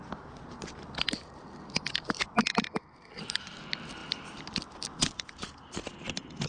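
Close handling noise: irregular clicks, taps and scrapes from hands working near the microphone, with the densest run of sharp clicks about two to two and a half seconds in, over a steady low rush.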